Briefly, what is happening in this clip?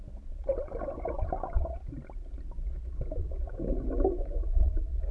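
Muffled underwater noise in murky river water during night spear fishing.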